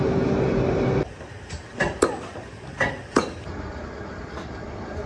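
Steady loud foundry noise that cuts off about a second in, then a metal pan scooping moulding sand, with four sharp metallic scrapes and clanks over a quieter steady background.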